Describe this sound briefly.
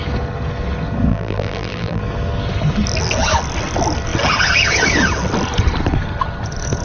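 Boat on the water.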